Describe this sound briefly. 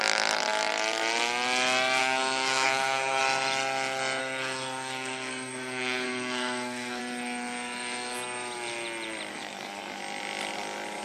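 Desert Aircraft DA-50 two-stroke gasoline engine of a giant-scale RC P-51 Mustang model running in flight, with the propeller buzzing.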